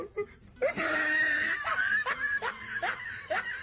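High-pitched laughter: a loud shrill burst about a second in, then a run of short rising "ha" sounds, about two or three a second.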